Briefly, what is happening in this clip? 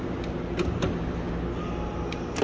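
Aston Martin's driver door being opened.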